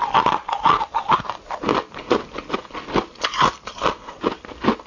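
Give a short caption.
Close-miked biting and chewing of coloured ice cubes: a rapid, continuous run of sharp crunches and cracks as the ice is bitten off and ground between the teeth.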